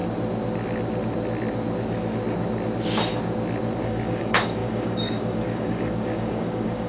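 Ultrasound scanner humming steadily, with two clicks from its console controls about a second and a half apart, the second sharper, and two short high beeps, as calipers are placed to measure the fetal head.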